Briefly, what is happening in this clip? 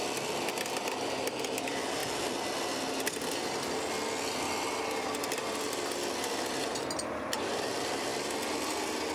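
Electric trailer winch pulling a pickup up the ramp: a steady motor whine with cable and gear noise, its pitch wavering under the load.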